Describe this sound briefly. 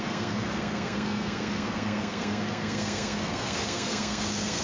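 Steady low mechanical hum with a constant hiss, like ventilation running.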